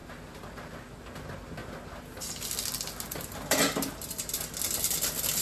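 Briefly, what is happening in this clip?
Seeds sizzling in hot oil in an aluminium kadai, with a metal spoon knocking and scraping against the pan.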